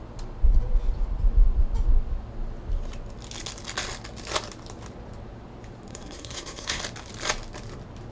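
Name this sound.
card pack wrapper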